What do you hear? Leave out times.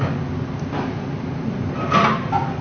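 Kitchen handling noises: a few short knocks and clatters.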